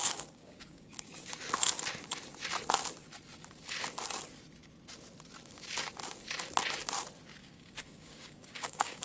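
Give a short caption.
Hands crumbling packed blocks of dry sandy grit and letting it pour through the fingers: a run of irregular gritty crunches and sifting, pattering trickles of falling grains.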